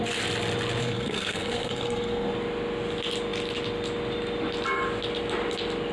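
Steady background hum carrying one constant tone, with a few faint light taps or clicks scattered through it.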